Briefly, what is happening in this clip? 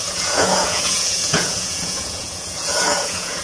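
Pea and onion masala sizzling in a metal pot as freshly added yogurt is stirred in with a slotted metal spatula.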